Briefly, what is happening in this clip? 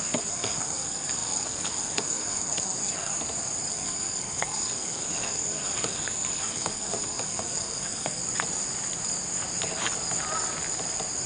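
A steady, high chorus of insects, with irregular footsteps and small crunches on a dirt trail strewn with leaves and twigs.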